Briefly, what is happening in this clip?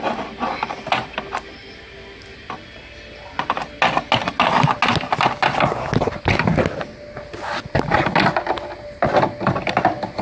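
Hard plastic toy figurines clicking and tapping against a plastic playset as they are moved by hand.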